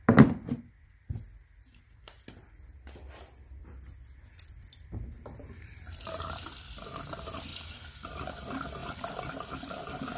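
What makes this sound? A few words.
pouring fuel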